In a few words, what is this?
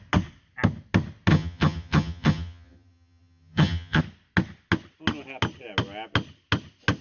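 hammer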